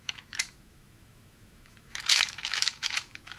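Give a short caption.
Wooden Crayola colored pencils clacking and rattling against each other in short bursts as a handful is handled.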